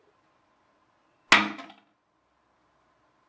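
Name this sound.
foam glider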